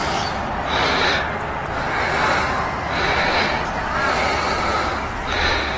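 Footsteps crunching on dry leaves scattered over concrete steps as someone walks down them, about one step a second.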